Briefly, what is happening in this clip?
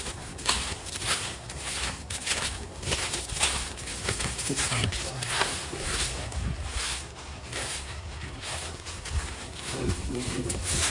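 Footsteps crunching and rustling through dry leaf litter on a forest path, an irregular run of steps.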